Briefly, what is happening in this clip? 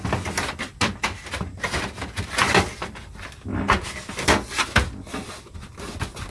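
White plastic interior trim around an RV roof vent fan being handled and pushed into the ceiling opening: irregular knocks, taps and plastic rubbing.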